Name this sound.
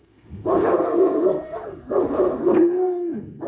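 dog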